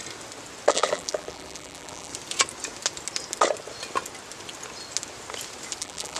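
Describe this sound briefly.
Knife cutting carrot on a wooden log chopping block: scattered sharp knocks and lighter clicks.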